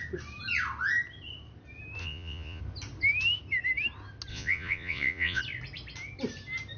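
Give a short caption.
Caged songbird singing in full voice: a fast, varied run of whistles, sweeping notes and harsh clicks and rasps, opening with a level trill. It is singing freely ('gacor') even though its tail is about to moult.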